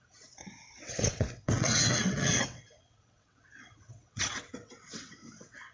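Stainless steel tumblers clinking and knocking in a box as its contents are handled, with a loud spell of handling noise about one and a half seconds in and a shorter one later.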